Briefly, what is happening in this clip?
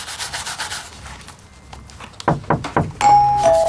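A shoe brush scrubs rapidly back and forth over a leather shoe.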